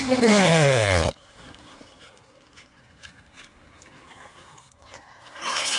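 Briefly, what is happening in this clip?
Radio-controlled car heard up close from its own onboard camera.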